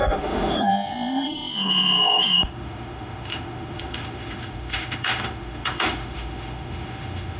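Hand-held ultrasonic welder (Asahi QP-01) spot-welding polyester ironer guide tape: after a couple of clicks it gives a very high-pitched whine with a slightly falling lower tone for just under two seconds, cut off by a click. Two light knocks follow a few seconds later.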